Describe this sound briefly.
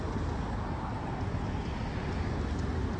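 Steady street traffic noise.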